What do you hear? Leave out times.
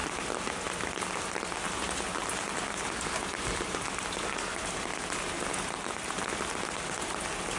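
Steady rain falling, with many close drops striking in quick, irregular clicks.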